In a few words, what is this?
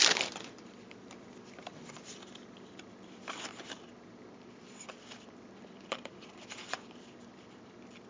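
booster pack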